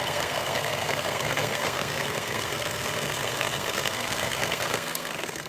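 Electric hand mixer running steadily at low speed, its wire beaters whisking raw egg whites in a bowl until they turn frothy. The motor cuts off near the end.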